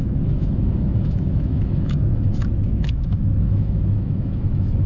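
Motorhome driving along a paved road, heard from inside the cab: steady low engine and road rumble, with a few faint ticks about two to three seconds in.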